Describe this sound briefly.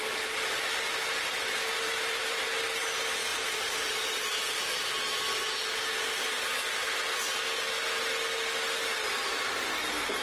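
Portable Xinnada mini table saw running and ripping a strip of wood on a 45-degree bevel cut, a steady loud whine and rasp of blade in wood.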